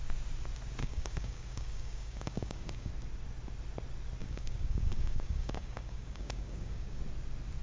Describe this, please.
Sound effects > Objects / House appliances
Yo these matches sounds are LIT (reverb)
A series of lighting a wooden match, whipping it or blowing it out, and quenching it into a small bowl of water. I included lighting a candle twice for good measure. This is the wet, with-reverb sound.
blow-out, candle, lit, matches, matchstick, pyromania, wooden-matches